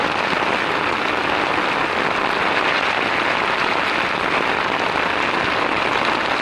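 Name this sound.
rain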